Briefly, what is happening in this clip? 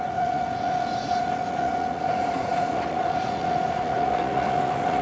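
Kintetsu 6020-series electric commuter train running past, a steady rumble with a steady high-pitched tone over it.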